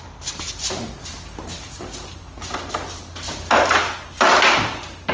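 Shuffling and handling noise as a race car's detached front-end body panel is carried off, with two loud scrapes near the end, the second lasting about half a second.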